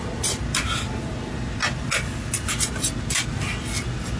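Metal spatula scraping and tapping on a steel griddle: a handful of short, sharp scrapes and clicks spread irregularly over a low steady background hum.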